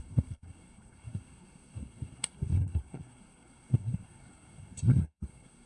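Irregular muffled low thumps, loudest about two and a half seconds in and again near the end, with three sharp computer-mouse clicks spaced about two seconds apart while the shared screen is switched between windows.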